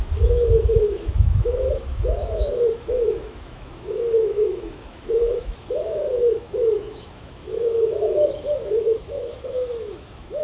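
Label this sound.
pigeon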